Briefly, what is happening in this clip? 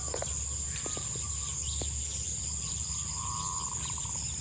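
A rooster crowing a few times over a steady high insect trill, with scattered faint clicks.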